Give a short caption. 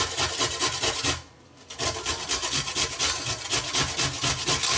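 Peeled white radish (mooli) grated on a stainless steel box grater.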